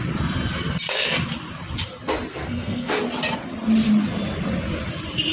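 Steel spanners clinking and knocking against a motorcycle's front axle and fork as the front wheel is taken apart for a fork oil seal change. Several sharp metallic clinks; the loudest, about a second in, rings briefly.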